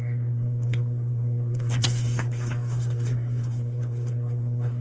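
Light rustling and soft taps of paper bookmarks being slid into place on a plastic laminating pouch, with a sharper click about two seconds in. A steady low hum runs underneath.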